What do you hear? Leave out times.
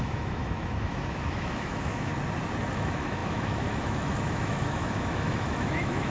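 Fire apparatus diesel engines idling with a steady low rumble.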